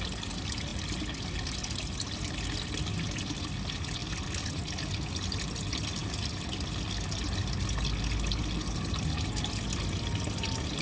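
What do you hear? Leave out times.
Steady trickle of running water into a garden pond, an even splashing hiss that never stops.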